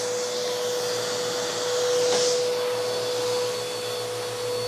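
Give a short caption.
Bissell vacuum cleaner running steadily with a constant motor whine, its hose sucking up debris from a bare, gritty floor, with brief crackling surges as grit and scraps rattle through several times.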